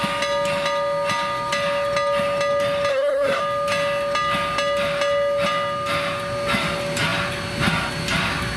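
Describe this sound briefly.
Vulcan-built 0-4-0T steam tank locomotive hissing steam, with several steady whistling tones and a fast, even beat running through the hiss.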